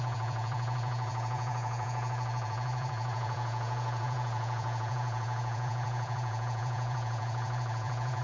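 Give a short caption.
Taig mini lathe running at a steady speed: its motor and belt-driven 5C spindle give a constant low hum with a steady higher whine above it, while the cutting tool is fed slowly into the spinning workpiece.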